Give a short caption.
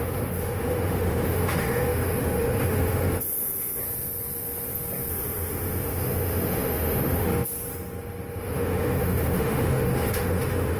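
Drilling rig floor machinery running steadily while casing is run, a loud constant drone with a steady hum.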